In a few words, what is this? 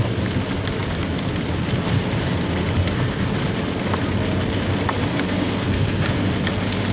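rain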